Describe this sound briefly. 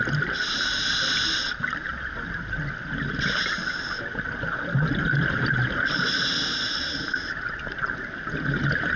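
A scuba diver breathing through a regulator underwater.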